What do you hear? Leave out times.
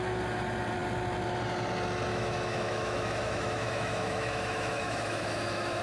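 The 275-horsepower Cummins engine of an amphibious manure-lagoon agitation boat running steadily under load, driving its pump and churning the slurry.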